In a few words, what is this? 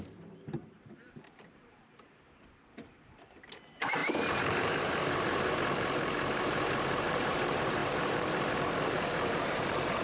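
diesel engine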